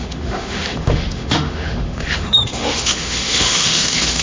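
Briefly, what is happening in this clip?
A few knocks and clicks as a mahi-mahi is handled at a cleaning table.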